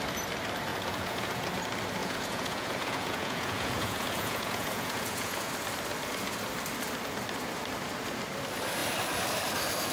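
O gauge model freight cars rolling on three-rail track, a steady rumble and clatter of wheels on rail. It gets louder about nine seconds in, with a few steady tones over the running noise.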